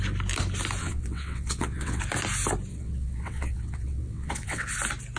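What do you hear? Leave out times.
Clear plastic photocard sleeves and binder pocket pages rustling and crinkling as cards are slid into the pockets, with light clicks and taps.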